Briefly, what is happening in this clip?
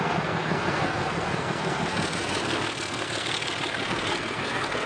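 Diesel locomotive approaching under power and passing close by, its engine working hard with dark exhaust.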